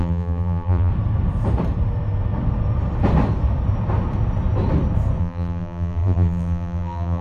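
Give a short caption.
Onboard running sound of a JR West 223 series 3000 subseries electric train with a Hitachi third-generation IGBT inverter.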